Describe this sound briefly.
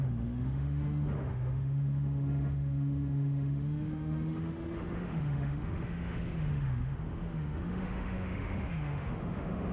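Jet ski engine running at speed, with wind buffeting the microphone and spray hissing.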